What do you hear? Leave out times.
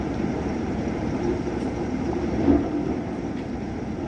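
Thunderstorm: a steady, low rumbling wash of rain and storm noise with a few faint ticks.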